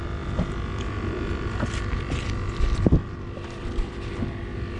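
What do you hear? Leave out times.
Clicks, knocks and rattles of fishing tackle being handled in an open plastic tackle box while a line is rigged, over a low rumble.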